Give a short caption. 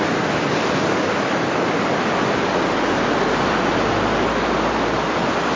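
Ocean surf on a sandy beach.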